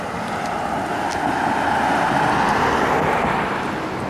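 A car driving past close by: the rush of its tyres and engine swells as it approaches, peaks about halfway through, then fades as it goes away.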